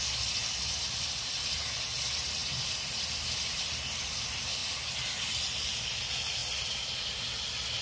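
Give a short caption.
Crab pieces sizzling and steaming in a metal wok over a wood fire: a steady hiss with a faint low rumble underneath.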